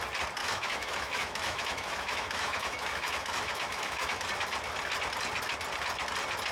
Soundscapes > Indoors
Traditional Korean Textile Machines – Ganghwa Workshop Rhythms
UID: KR-GANGHWA-251108-1130-006 Recorded at the Sochang Experience Center in Ganghwa-eup, Ganghwa Island, Korea. Two traditional textile weaving machines operate side by side, each following its own rhythm, converging and separating in stereo space.
machinery, textile, looms, weaving, korea, factory, field-recording, rhythm, stereo, ganghwa